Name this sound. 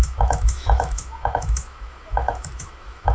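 keyboard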